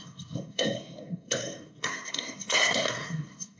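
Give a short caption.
Scattered clicks and light metallic taps of an air cleaner backing plate and its bolts being handled and fitted against a motorcycle throttle body by gloved hands.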